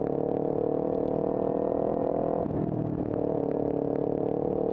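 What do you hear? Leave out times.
Motorcycle engine running steadily under way, heard from the rider's own bike.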